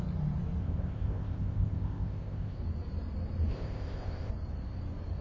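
Steady low background rumble with no speech, with a faint thin high whine joining about halfway through.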